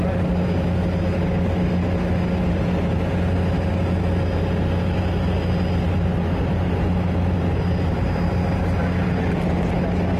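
Small propeller plane's engine and propeller droning steadily, heard from inside the cabin, with a strong deep hum that does not change.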